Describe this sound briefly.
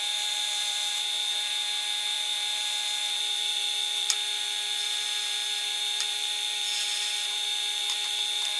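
Disc sander running steadily with a high whine.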